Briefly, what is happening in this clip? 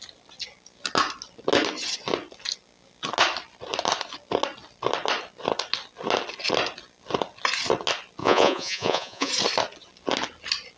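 Baked clay-pot crumbles crunching between the teeth as they are chewed.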